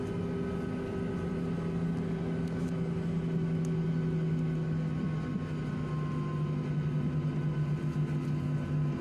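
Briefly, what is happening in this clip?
Boeing 737 jet engines heard from inside the cabin while the airliner rolls on the ground. It is a steady hum with several whining tones.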